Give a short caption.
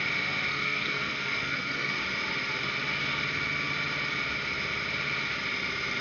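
Vintage snowmobile engine running steadily at road speed on pavement. Its note steps up and down slightly and sits under a constant rush of wind and road noise.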